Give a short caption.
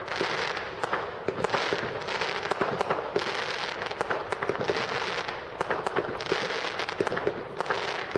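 Fireworks display.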